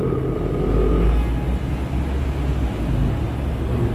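A low, steady rumble with a hum, strongest in the first second or two.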